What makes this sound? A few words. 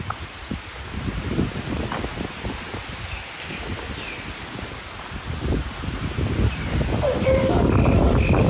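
wind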